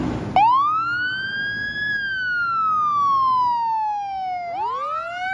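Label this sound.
siren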